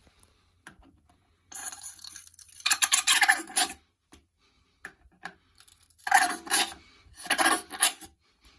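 Plastic bottle of toilet gel being squeezed, spluttering and squelching as the gel squirts into a toilet rim block holder, in a few bursts of about a second each.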